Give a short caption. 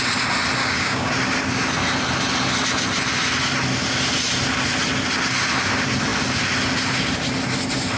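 Iwata HP-CS gravity-feed airbrush hissing as it sprays black acrylic paint thinned with 20% thinner at about 22 psi.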